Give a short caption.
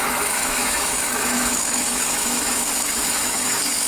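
Wood lathe spinning a glued-up stacked-wood bowl blank while a turning tool cuts into it, a steady scraping hiss of shavings coming off over a steady high whine.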